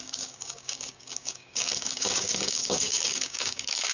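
Small plastic packets crinkling as they are handled, light and sparse at first, then louder and continuous from about two seconds in.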